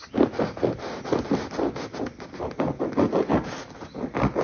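Knife sawing through a day-old, hard bread roll on a wooden cutting board: a rhythmic rasp of the crust, about three to four strokes a second.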